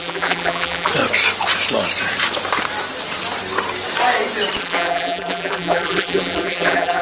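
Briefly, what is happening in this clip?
Indistinct voices of people talking, mostly too low to make out words.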